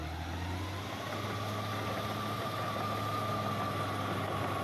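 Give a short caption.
Caterpillar D6R XL bulldozer's diesel engine running steadily as it pushes earth with its blade.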